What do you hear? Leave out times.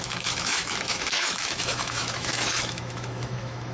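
A trading card pack's wrapper being torn open and crinkled by hand.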